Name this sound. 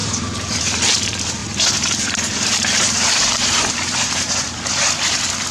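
leaves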